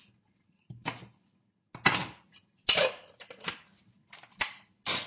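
Several sharp plastic knocks and clatters as a mini food processor's bowl and lid are handled, then about five seconds in its motor starts with a loud steady whir, chopping small onions.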